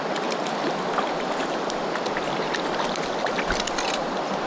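Steady rush of river current, with scattered sharp little splashes and clicks at irregular times while a small hooked brook trout is being brought in on a fly line.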